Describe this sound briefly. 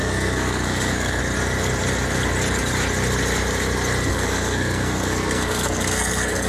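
ATV (four-wheeler) engine running steadily while it pulls a hay rake across a field, heard from the rider's seat, with small shifts in its note.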